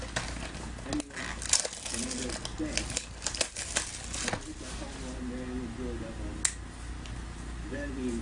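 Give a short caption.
Cardboard card boxes and foil packs being handled and stacked on a table: crinkling, rustling and light knocks.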